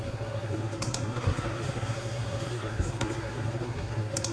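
A few scattered computer keyboard and mouse clicks over a faint steady hum.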